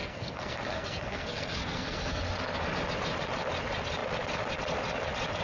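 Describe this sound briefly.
Ford F-350 Super Duty pickup driving slowly.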